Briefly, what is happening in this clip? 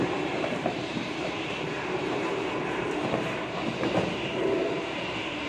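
A beagle puppy tussling with a large rubber ball on a tiled floor: scattered light knocks and claw clicks over a steady rumbling noise.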